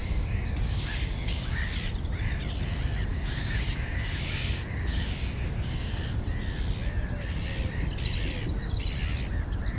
Soundscapes > Nature
An ambience recording at Middleton Lakes, Staffordshire. Day time. Recorded with a Zoom F3 and 2 Em272Z1 Omni directional mics.
recording, nature, ambience, birds